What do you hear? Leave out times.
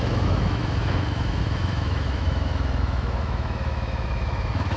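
A Yezdi Roadster's single-cylinder engine running steadily as the motorcycle is ridden, its firing pulses dense and even.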